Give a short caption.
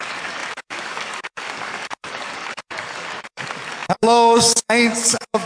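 A large audience applauding steadily.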